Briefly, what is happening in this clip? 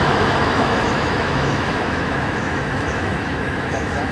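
Electric tram passing close by on street track, its wheels rumbling and clattering over the rails.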